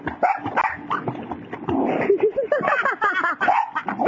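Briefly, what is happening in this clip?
A boxer dog barking and yipping again and again, with a woman laughing.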